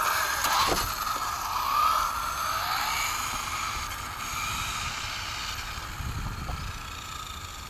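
RC buggy launching at full throttle on asphalt for a speed run: a sharp crack as it takes off, then a high motor whine that rises and wavers and slowly fades as the buggy pulls away.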